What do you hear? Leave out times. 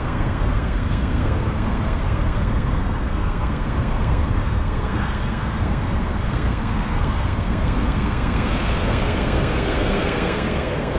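Steady road and traffic noise from a car driving on city streets.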